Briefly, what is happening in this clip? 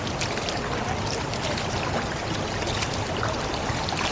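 Shallow mountain stream running over rocks, a steady rush of water.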